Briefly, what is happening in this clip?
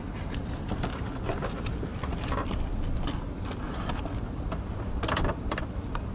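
Small metal tools being handled: scattered sharp clicks and rattles of a screwdriver bit and sockets, over a steady low background rumble.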